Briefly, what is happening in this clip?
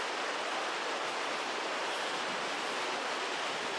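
Mountain river rushing steadily, an even unbroken rush of water.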